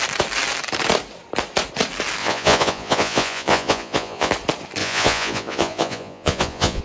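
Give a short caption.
Fireworks going off in rapid, irregular succession.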